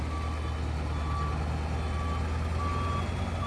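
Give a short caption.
International T444E 7.3-litre V8 diesel in a 1995 International 4700 truck, running.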